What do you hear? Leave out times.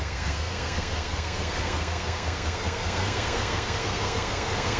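1964 Dodge Custom 880's V8 running with its engine-driven radiator fan making a loud howling/roaring noise, revved up and down a few times. The fan clutch bearings are seized, so the fan is locked to the pulley and spins hard with the engine.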